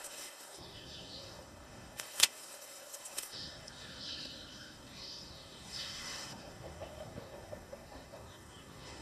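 Birds chirping, with one sharp click about two and a half seconds in and a quick even run of short repeated notes in the second half.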